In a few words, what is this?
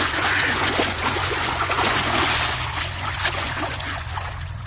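duck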